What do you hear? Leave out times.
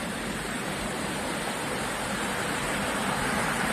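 Steady rushing of a rocky stream cascading below a waterfall, white water pouring between boulders.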